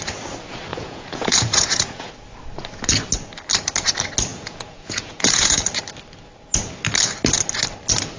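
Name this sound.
poker chips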